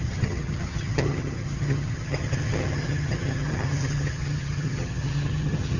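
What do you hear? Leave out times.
Footsteps on profiled steel roof sheeting: irregular thuds and light taps over a steady low rumble.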